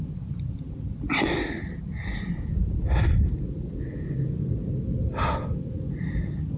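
A man breathing hard: about six short, heavy breaths and gasps, roughly one a second, the loudest about two and a half seconds in.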